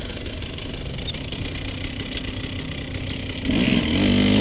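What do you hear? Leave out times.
Dirt bike engines running.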